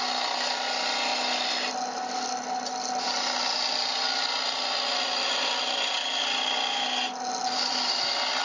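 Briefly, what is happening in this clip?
Wood lathe running while a turning tool cuts a spinning blank glued up from small firewood pieces: a steady rough cutting noise over the lathe motor's hum, dropping away briefly several times.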